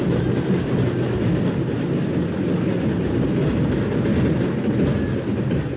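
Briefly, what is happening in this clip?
Loud, steady din of a dense, jostling crowd, heard as a dull unbroken rumble with no words standing out.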